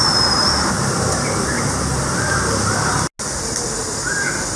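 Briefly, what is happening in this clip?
Outdoor garden ambience.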